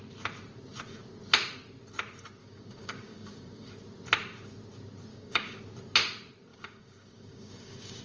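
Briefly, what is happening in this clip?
Kitchen knife slicing bitter gourd (ampalaya) on a cutting board.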